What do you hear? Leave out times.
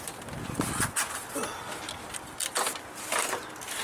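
Plastic packing straps being pulled off a large cardboard shipping box: an irregular run of sharp clicks, snaps and crinkles.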